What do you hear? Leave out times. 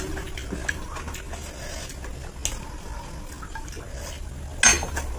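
Eating by hand from clay plates: scattered light clicks and clinks of a spoon and fingers against the terracotta plates, with soft chewing.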